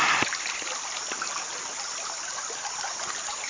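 Rainforest background: a steady high-pitched insect drone over an even hiss, with a few faint clicks.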